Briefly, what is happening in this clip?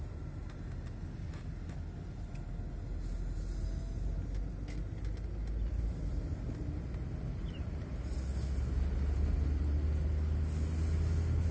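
Road and engine rumble of a moving car heard from inside its cabin.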